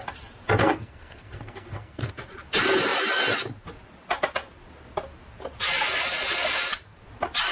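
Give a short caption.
A DeWalt cordless drill with a step bit cuts a hole through a wooden plate.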